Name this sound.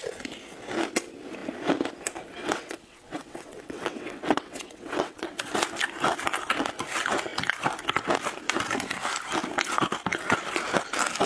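ice chewing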